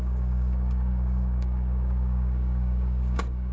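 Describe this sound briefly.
Ford Fiesta R5 rally car's 1.6-litre turbocharged four-cylinder engine idling steadily with the car standing still, heard inside the cabin.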